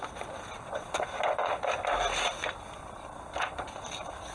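Paper rustling and light handling clicks as a kit instruction sheet is moved. There is a cluster of short rustles about a second in and one more click near the end.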